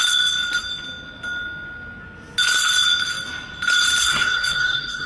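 A bell struck twice, about a second and a half apart, each stroke ringing on with a clear high tone and slowly fading; the ring of an earlier stroke is dying away at the start.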